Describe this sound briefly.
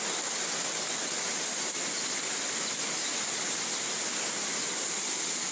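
Steady rush of running water, an even hiss with no distinct events.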